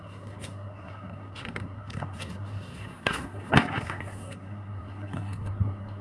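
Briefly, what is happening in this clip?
Paper textbook page being turned and handled: soft rustling and scraping.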